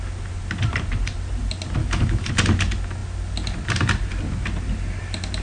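Typing on a computer keyboard: irregular runs of key clicks with short pauses between them, over a low steady hum.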